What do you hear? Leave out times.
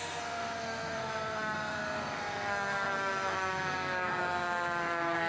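Fire truck siren winding down in one slow falling tone.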